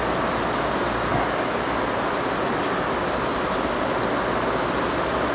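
Chalk scraping on a blackboard in short strokes while a diagram is drawn, over a steady rushing background noise.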